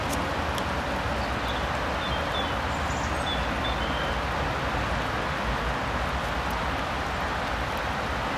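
Steady outdoor background noise, a wash of wind and distant traffic, with a few short bird chirps in the middle and again near the end.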